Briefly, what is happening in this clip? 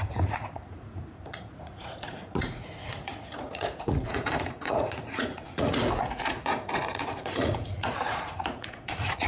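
Leatherworking at a bench: scattered taps and clicks of tools and leather being handled.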